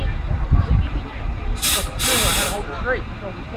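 Voices of people talking in the background, with wind rumbling on the microphone and two short bursts of hiss about two seconds in.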